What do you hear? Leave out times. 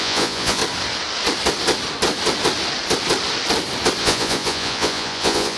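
Fireworks display: a rapid, irregular string of sharp bangs.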